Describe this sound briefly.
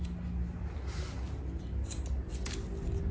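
Barber's scissors snipping hair in scissor-over-comb cutting, an irregular run of faint, quick snips. They are blending out the ridges left by the clipper on the sides.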